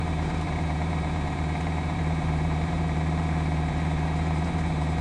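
Steady low hum over a faint even hiss, with no other sounds: the background noise of the narration recording between spoken lines.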